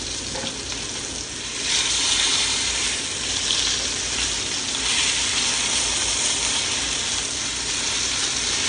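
Beef roast searing in grease in a cast-iron skillet, a steady sizzle that turns louder about two seconds in as the meat is worked in the pan.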